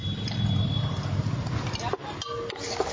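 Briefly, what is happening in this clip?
A spoon stirring chaat masala in a small bowl.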